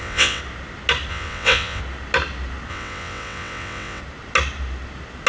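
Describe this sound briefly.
Splitting axe striking a wedge driven into a metre-long red oak log: six sharp blows that ring briefly.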